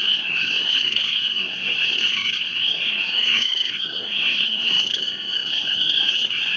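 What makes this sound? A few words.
frog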